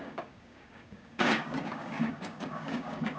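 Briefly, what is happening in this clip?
HP DeskJet 2620 inkjet printer starting a print job.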